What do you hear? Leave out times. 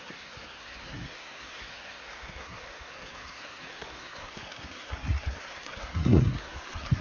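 Creek water trickling over granite rocks into shallow pools, a steady hiss.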